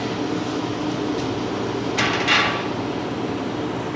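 Steady low mechanical hum of a restaurant's equipment, with a brief scraping clatter about two seconds in.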